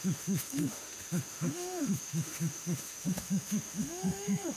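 A rapid series of short, low hooting calls, several overlapping at about four a second, with a few longer hoots that rise and fall mixed in, over a steady high-pitched insect drone.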